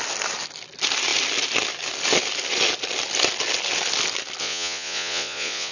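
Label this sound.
plastic packaging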